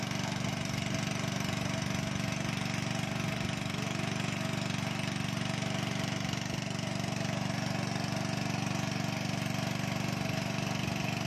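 Small engine-driven water pump running steadily at an even speed, pumping muddy water out of a freshly drilled bore well through spiral suction hoses.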